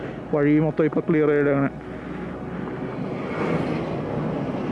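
Steady wind and road noise from a moving motorcycle, with its engine running underneath. The noise swells a little in the second half.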